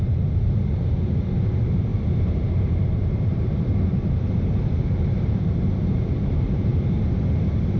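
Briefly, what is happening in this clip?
Floatplane engine and propeller droning steadily in level flight, loud and unchanging throughout.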